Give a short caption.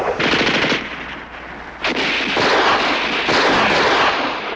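Battle gunfire: long bursts of machine-gun fire mixed with single rifle-type shots.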